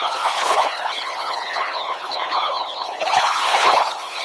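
Many birds calling at once, short chirping calls overlapping throughout. Two brief rushes of noise come through, one just under a second in and a longer one about three and a half seconds in.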